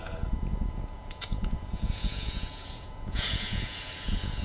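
Heavy breathing from a man with asthma: a short breath, a single sharp click about a second in, then two long hissing breaths, the second louder.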